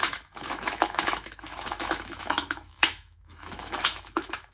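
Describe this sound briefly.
Foil-lined potato chip bag crinkling and crackling as it is handled and squeezed.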